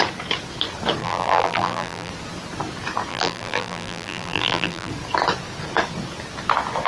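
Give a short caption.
Several domestic cats eating together from a plastic bowl: faint, irregular chewing clicks and crunches, a few sharper than the rest.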